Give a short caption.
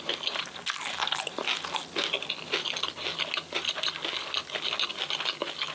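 Close-miked biting and chewing of crispy battered fish and fries: continuous crunching.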